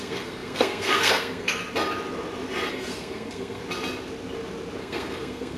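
Thin aluminium sheet metal being handled and bent by hand: light metallic clinks, taps and scrapes as the folded sign piece's top tab is worked up into a hook, the loudest clinks about a half to one and a half seconds in.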